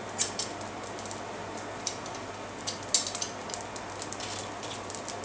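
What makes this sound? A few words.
forge fire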